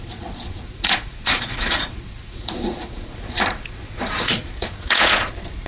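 Small plastic sewing clips clicking and clattering as they are picked from a dish of clips and snapped onto fabric, with light fabric handling: about six short, sharp clicks spread over several seconds.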